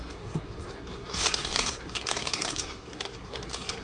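Paper hash-brown sleeve crinkling as it is handled and raised for a bite: a cluster of soft crackles about one and a half seconds in, thinning to scattered ticks a second or so later.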